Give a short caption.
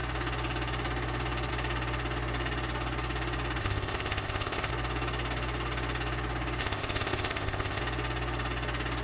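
Film projector running: a steady mechanical whir over a low hum, unchanging throughout.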